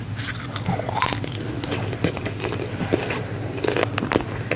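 Popcorn being chewed: faint, scattered crunching and crackling, with one sharper click a little over a second in.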